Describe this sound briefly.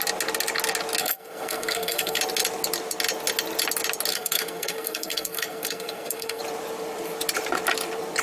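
Ratchet wrench clicking rapidly as the brake caliper bracket bolts are run in, over a steady hum.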